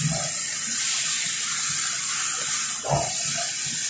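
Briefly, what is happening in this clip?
Chicken, pineapple and vegetables sizzling in a pot over a gas flame while being stirred with a spatula, with a couple of soft knocks of the spatula against the pot.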